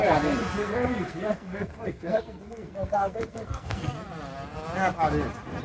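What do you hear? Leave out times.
A rooster crowing in the background, mixed with faint, indistinct voices.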